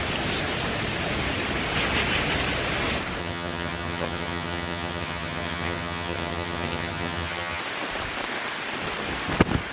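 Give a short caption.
Rain falling in a steady hiss.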